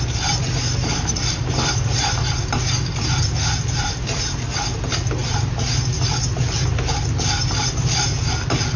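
Wooden spatula stirring and scraping crushed dry Maggi noodles around a non-stick kadai, a steady rustling scrape with small clicks, as the noodles are roasted in a little oil until golden brown.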